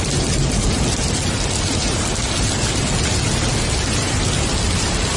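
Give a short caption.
Steady rain falling.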